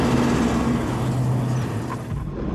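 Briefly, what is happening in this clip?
Military vehicle driving, its engine running with a steady low hum under loud rushing noise.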